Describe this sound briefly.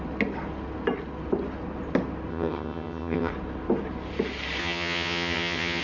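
Ground meat frying in a ceramic pan, a wooden spatula knocking against the pan as it is stirred.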